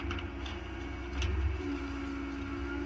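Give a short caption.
Bobcat mini excavator's diesel engine running under hydraulic load as the boom and bucket move, its note dipping and rising, with scattered knocks and clanks from the bucket and linkage.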